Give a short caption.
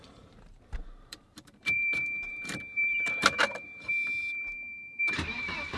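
Car keys jangling and clicking at the ignition of a '93 Volvo 940.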